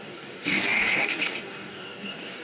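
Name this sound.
laugh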